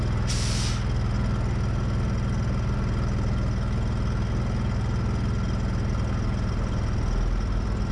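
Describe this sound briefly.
Engine-driven welding machine on a welding rig truck running steadily.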